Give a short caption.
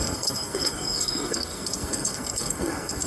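Horses being ridden at a walk over grassy ground: faint, irregular light clicks and ticks from their tack and hooves.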